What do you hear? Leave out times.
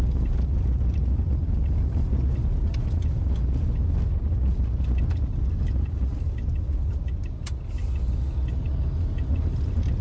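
Car being driven along a road, heard from inside the cabin.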